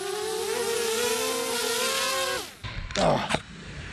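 Small quadcopter drone's propellers whining in a wavering multi-tone hum. After about two and a half seconds the motors spin down with a quick falling pitch and stop.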